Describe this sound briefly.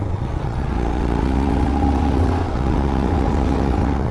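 Motorcycle engine running steadily while riding, with wind and road noise over it.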